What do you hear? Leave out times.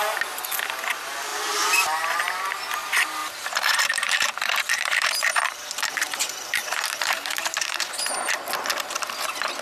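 Wooden boards and metal clamps handled on a wooden table: a run of knocks, taps and clicks.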